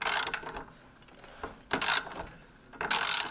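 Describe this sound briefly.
Socket ratchet with a 13 mm socket clicking in several short runs of rapid clicks, working the bolt of a drive-belt idler pulley, with metal handling clinks between the runs.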